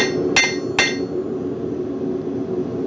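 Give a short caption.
Steel tools on an anvil and nail header: scattered sharp metallic strikes and clinks.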